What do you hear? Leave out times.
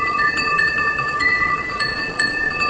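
Celadon porcelain percussion, bowls and hanging chimes, struck one note at a time: clear ringing tones that overlap and die away slowly, scattered like wind chimes.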